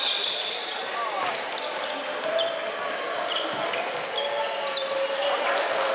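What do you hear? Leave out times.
Indoor basketball game: a ball bouncing on a hardwood gym floor, sneakers squeaking and players calling out.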